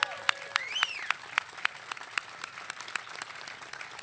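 Audience applauding, with sharp, loud single claps close to the microphone for the first couple of seconds, settling into more even applause.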